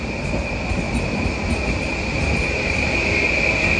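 Croatian Railways 6112-series electric multiple unit running past along the platform: a rumble of wheels on rail under a steady high-pitched squeal, which grows louder about three seconds in.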